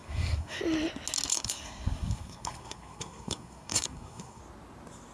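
Handling noise of a phone being fiddled with close against clothing: a run of sharp clicks, taps, bumps and rustles for about four seconds, then only faint background.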